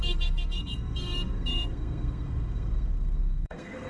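Low, steady rumble of a taxi running in traffic, heard from inside the cabin. A high-pitched horn honks in two rapid strings of short toots within the first two seconds. The sound cuts off abruptly near the end.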